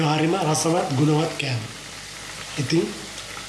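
Hot oil sizzling steadily in a pan as cauliflower vade (fritters) deep-fry.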